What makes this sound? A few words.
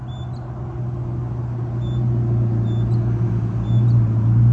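golf club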